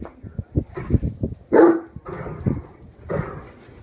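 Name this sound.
dog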